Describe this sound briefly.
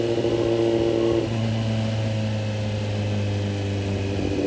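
Kawasaki Z900's inline-four engine through an Akrapovic exhaust.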